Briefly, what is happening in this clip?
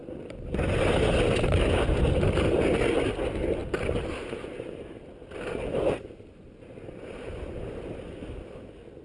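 Skis scraping and hissing over snow through a series of turns, with wind rumbling on the microphone.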